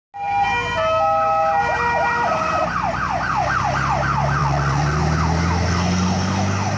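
Fire engine siren, first alternating between two steady tones, then switching to a fast rising-and-falling yelp, about three to four sweeps a second. Underneath, the truck's engine pulls, rising in pitch as it accelerates past. It starts suddenly about half a second in and cuts off suddenly near the end.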